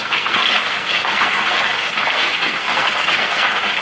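Rotary rock tumblers running: a steady, dense rattle of stones turning inside the rotating barrels.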